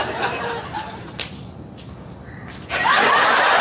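People laughing, breaking out loudly about three seconds in after a quieter stretch.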